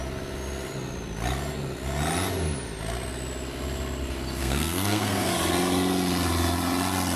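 Off-road 4x4 buggy's engine revving in short throttle blips, then pulling hard under load with its pitch wavering as the buggy climbs over dirt mounds, easing off near the end. A thin high whine rises and falls above the engine.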